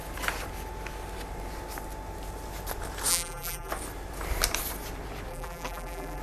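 Paper rustling and light handling clicks as the pages of a notebook are leafed through, over a faint steady hum.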